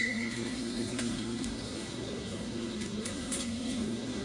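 Hydraulic scrap metal baler running with a steady machine hum, with a brief high squeal at the very start.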